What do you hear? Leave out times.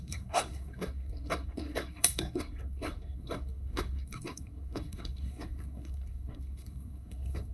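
Close-up mouth sounds of chewing a mouthful of thin noodles.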